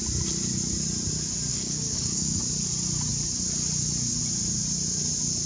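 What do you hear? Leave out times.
Steady high-pitched drone of insects, unbroken throughout, over a low, even rumble.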